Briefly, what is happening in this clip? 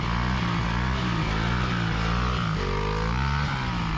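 Dirt bike engines running at road speed.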